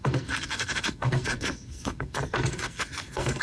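Soft, quick, irregular dabs and taps of a foam ink blending tool pressed onto a Distress Ink pad and against the edges of a card, with a brief lull midway.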